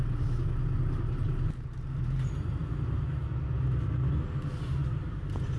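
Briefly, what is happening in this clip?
Mercedes-Benz Conecto LF city bus heard from inside while driving: the OM926LA six-cylinder diesel and ZF 6HP502 automatic gearbox run with a steady low rumble.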